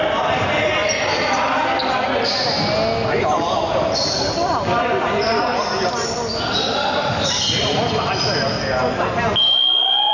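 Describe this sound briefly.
Basketball bouncing on a wooden gym floor amid players' voices and calls, echoing in a large sports hall.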